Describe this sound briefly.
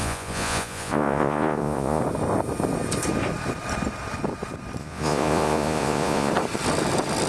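Roadside ambience: a steady rushing of wind and vehicle engine noise, with a deep rumble.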